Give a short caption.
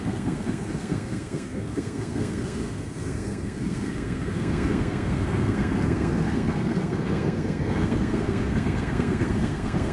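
Freight cars of a mixed manifest train rolling past: a steady rumble and rattle of steel wheels on the rails.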